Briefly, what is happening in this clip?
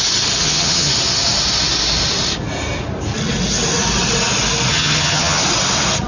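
Aerosol can spraying through a red straw nozzle onto a rusty steel hammer head, coating it with rust-removing liquid. There are two long hissing sprays.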